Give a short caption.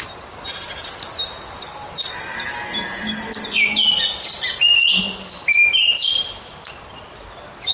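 Dried corn kernels being rubbed and snapped off the cob by hand, giving faint scattered clicks.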